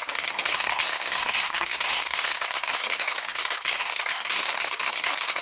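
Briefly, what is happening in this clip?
Ground fountain firework spraying sparks: a steady hiss thick with rapid crackling pops.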